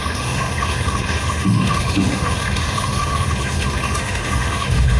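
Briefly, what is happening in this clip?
Aquarium air stones bubbling steadily in the tank water, over a low steady hum. There are a couple of soft bumps.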